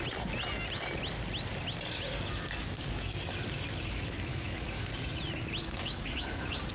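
Hot oil sizzling and crackling as a dhapata (spiced multigrain puri) deep-fries in a metal kadhai. Birds keep chirping in short rising calls.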